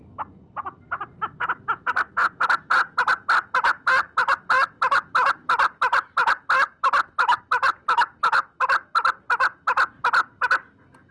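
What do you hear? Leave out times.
Male chukar partridge calling.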